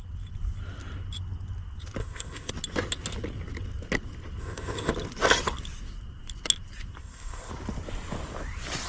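Rummaging by hand in a backpack: fabric rustling with many small clicks from the gear inside, loudest about five and a half seconds in.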